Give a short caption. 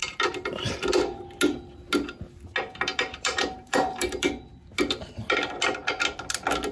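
Ratchet of a torque wrench clicking in several short runs of quick clicks, with pauses between, as the clutch pressure-plate bolts are tightened.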